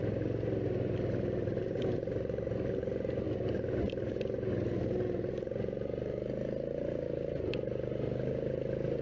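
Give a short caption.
Riding lawn mower's engine running steadily while the mower drives over a rough dirt trail, with a few brief knocks and rattles.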